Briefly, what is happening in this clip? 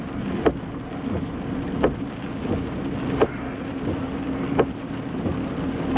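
Car moving slowly in the rain, heard from inside the cabin: a steady low engine and road hum.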